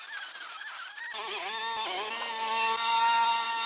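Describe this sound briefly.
Sped-up, pitch-raised motor sound of garden machinery: a string trimmer.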